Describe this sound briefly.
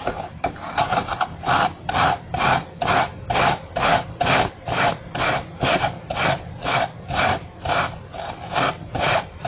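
Apple pieces being ground in a hand-twisted grater lid on a glass bowl, a rasping scrape.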